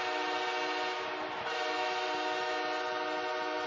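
Arena goal horn sounding one long, steady multi-note blast over a cheering crowd, marking a home-team goal.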